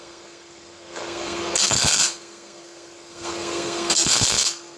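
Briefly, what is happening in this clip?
MIG welder laying short stitch welds along a crack in a fuel tank.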